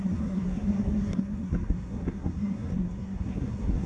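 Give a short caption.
Wind buffeting a bike-mounted camera's microphone with steady road and tyre rumble from a racing bicycle moving at about 25 mph in a pack.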